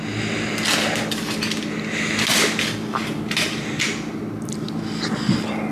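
A few sharp clicks and knocks of kitchen handling as a slice of cake is taken. The loudest comes about two and a half seconds in, with smaller ones before and after.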